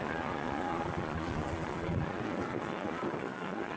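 Wind buffeting the camera microphone in gusts, strongest between about a half and two seconds in, over the chatter of a stadium crowd.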